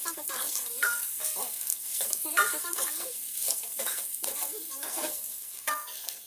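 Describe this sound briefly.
Grasshoppers and dried red chillies stir-frying in a metal wok.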